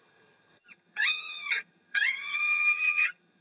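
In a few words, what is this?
puppy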